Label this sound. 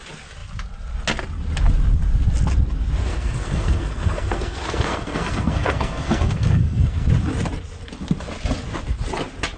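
wind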